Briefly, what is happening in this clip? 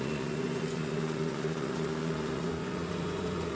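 UAZ-469 off-road vehicle engines revving up and down over and over, holding a steady note between the revs.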